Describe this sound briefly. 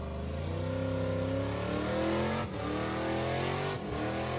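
A car engine revved hard again and again.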